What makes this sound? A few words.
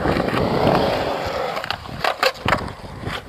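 skateboard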